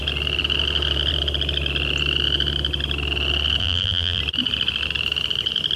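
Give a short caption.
A loud chorus of frogs calling in the breeding season.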